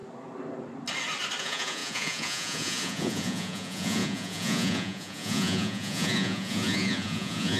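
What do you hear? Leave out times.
Supercharged 440 cubic-inch Chrysler big-block V8 in a Dodge Charger being started for the first time.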